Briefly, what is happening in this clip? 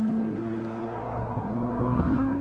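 2023 Chevrolet Corvette Z06's naturally aspirated 5.5-litre DOHC V8 pulling up through a gear, its pitch climbing steadily.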